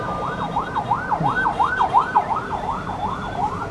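Emergency-vehicle siren in a fast yelp, its pitch sweeping rapidly up and down about three to four times a second, heard from inside a car over low road rumble.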